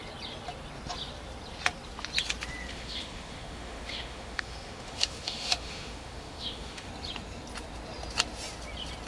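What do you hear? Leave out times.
Painter's tape being pulled off the roll and pressed along a window frame: short rasps and scattered sharp clicks and taps, over a low steady hum.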